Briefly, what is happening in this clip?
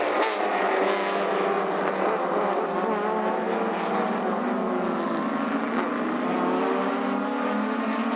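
Several TC Bonaerense race cars with inline-six engines running at full throttle past the track, their overlapping engine notes repeatedly rising and falling in pitch as they accelerate and go by.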